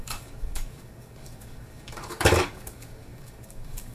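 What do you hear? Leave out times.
Small craft scissors snipping through sticker paper: a few sharp separate snips.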